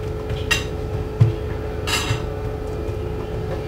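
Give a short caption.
Wooden spoon spreading and pressing minced-meat filling into a metal tart tin.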